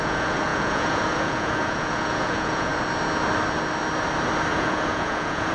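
Brushless electric motor and pusher propeller of a Bixler 2 RC plane running steadily in flight, heard through the plane's onboard camera, a steady whine of several tones over a constant hiss of rushing air. The propeller has been balanced.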